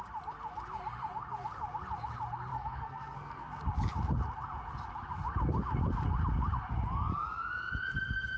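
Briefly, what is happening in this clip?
An emergency vehicle siren.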